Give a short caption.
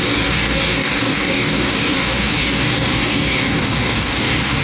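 Chicken pieces deep-frying in a large karahi of oil, sizzling steadily over a steady engine-like hum.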